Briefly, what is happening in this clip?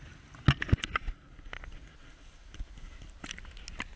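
Shallow river water splashing and sloshing around hands holding a spring salmon as it is released.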